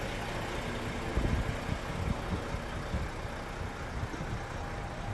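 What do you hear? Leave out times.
Street traffic: a motor vehicle's engine running close by, with an irregular low rumble of wind on the microphone.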